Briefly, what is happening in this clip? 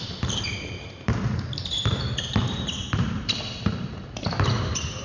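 Basketball dribbled hard on a hardwood gym floor in irregular bounces, mixed with sharp, short squeaks of sneakers cutting and sliding on the floor.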